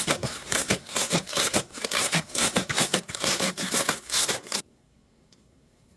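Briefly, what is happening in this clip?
Hands pressing and squeezing slime, including clear crunchy slime packed with blue chunks.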